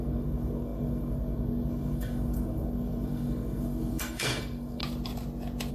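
Steady low hum, then two sharp clicks close together about four seconds in and a few faint ticks after, as a vanilla bottle and its cap are handled over a tiled counter.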